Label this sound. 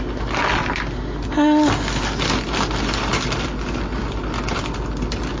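salad greens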